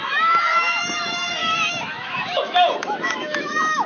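Several high-pitched voices shouting and cheering together, held in long drawn-out calls for about two seconds, then breaking into shorter shouts.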